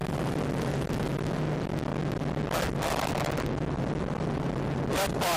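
Subaru Impreza rally car's turbocharged flat-four engine running hard at speed on a gravel stage, heard from inside the cabin. Loose gravel clatters against the car in bursts about two and a half seconds in and again near the end.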